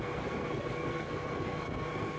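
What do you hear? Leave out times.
Motorcycle engine running steadily at an even cruising speed, heard from on the bike as it rides along the beach.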